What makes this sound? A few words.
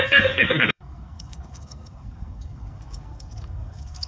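laughter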